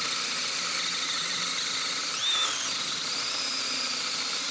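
Milwaukee 2801-20 brushless drill driver in high speed, boring a 1-inch spade bit through a wooden board. The motor runs steadily under load as the bit cuts the wood.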